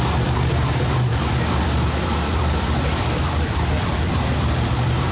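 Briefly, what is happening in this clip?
A vehicle engine running steadily at idle, a low even rumble under a constant wash of street noise.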